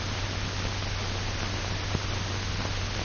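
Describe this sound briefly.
Steady hiss and low hum of an old film soundtrack between narration.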